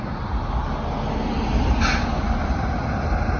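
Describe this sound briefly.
Road traffic on a town street.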